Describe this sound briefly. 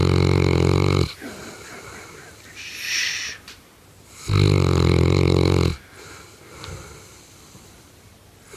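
St. Bernard snoring in her sleep.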